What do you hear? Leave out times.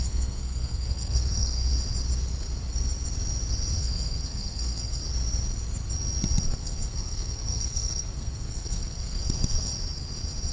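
A night chorus of insects, several overlapping high-pitched trills that go on and off, over a low steady rumble.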